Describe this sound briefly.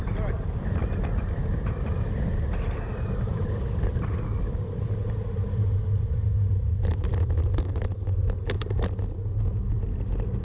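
Steady low rumble of wind buffeting a bike-mounted camera's microphone while riding along a road, with road noise underneath.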